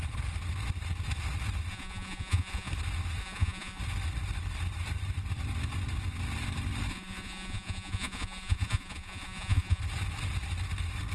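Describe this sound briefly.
Cruiser motorcycle running at road speed: a steady engine rumble mixed with rushing wind on the microphone, the engine note shifting slightly a few times.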